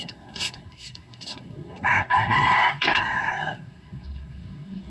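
A rooster crows once, loud, about two seconds in, for under two seconds. Before it come a few sharp metallic clicks from wrenches working on the engine.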